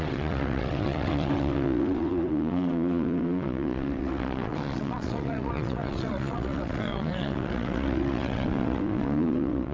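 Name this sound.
motorcycle engine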